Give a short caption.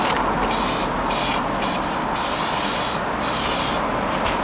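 Aerosol spray paint cans hissing in many short, stop-start bursts as graffiti is sprayed onto a wall.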